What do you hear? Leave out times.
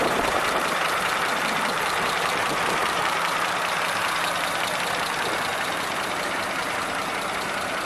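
The 1930 Graham-Paige's 207-cubic-inch straight-six running as the car drives off.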